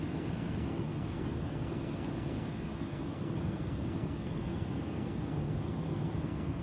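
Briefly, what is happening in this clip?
Heavy diesel emergency vehicles running in slow street traffic.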